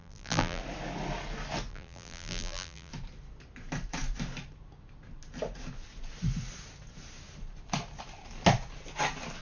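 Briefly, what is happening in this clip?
A cardboard shipping case being handled and opened: cardboard and packing tape rustling and scraping in several longer stretches, with a number of sharp knocks and taps in between.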